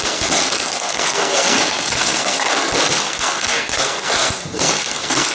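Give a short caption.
Brown parcel tape crackling and ripping as it is torn loose from the floor and pulled off clothing, a dense, unbroken run of sharp snaps and crackles.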